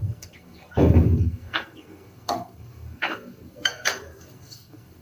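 Metal forks clinking against glass bowls and a ceramic platter in a few separate sharp clicks, with a duller knock about a second in.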